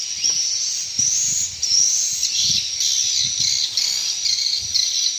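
A continuous chorus of high, repeated chirps and trills from birds and insects, with soft low thumps underneath.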